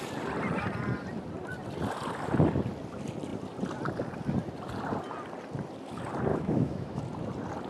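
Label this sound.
kayak paddling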